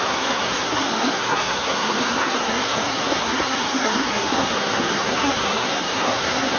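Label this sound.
stream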